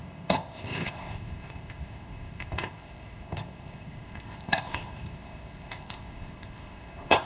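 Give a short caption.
Metal ladle and chopsticks tossing stir-fried rice noodles in a large aluminium basin.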